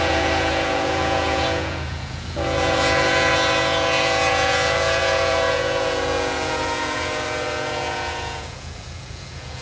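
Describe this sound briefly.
Locomotive's multi-chime air horn.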